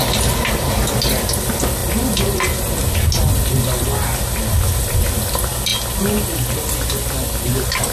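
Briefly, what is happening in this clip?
Chicken wings frying in hot oil in a pot: a steady sizzle with scattered crackles and pops of spitting oil.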